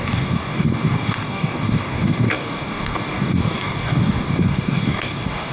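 Aluminum electric-fence wire being worked by hand at a steel T-post: about six sharp metallic clicks and ticks, a few with a brief high ring, over soft rustling and handling knocks.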